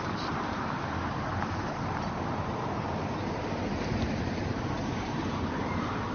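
Wind buffeting the microphone over a steady outdoor rumble, with no horn or other distinct event.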